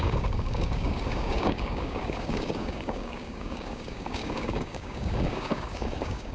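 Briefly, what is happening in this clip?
Wind rushing over the microphone on a mountain bike at descending speed, mixed with rattling of the bike over rough trail.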